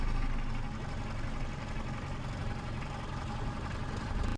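Suzuki 115 hp four-stroke outboard motor idling steadily just after starting, settling slightly after about a second. The sound cuts off suddenly near the end.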